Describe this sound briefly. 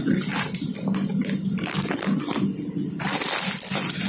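Paper food wrapping rustling and crinkling as a packed rice meal is opened and handled.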